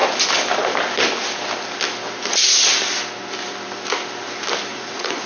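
A martial artist's movements and breath during a solo run-through of a kenpo technique. There are a few short swishing noises, with one loud hiss lasting about half a second, about two and a half seconds in.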